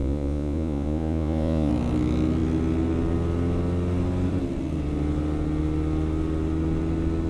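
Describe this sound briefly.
Motorcycle engine running under way, its note rising and falling several times as the revs change.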